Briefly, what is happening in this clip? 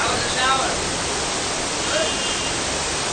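Artificial waterfall fountain pouring down a stone wall: a steady rush of falling water.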